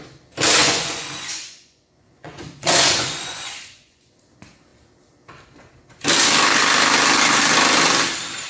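Impact wrench run in three bursts, two short ones that fade off and then a steady run of about two seconds, unfastening the mounting bolts that hold the Nissan Leaf's battery pack under the car.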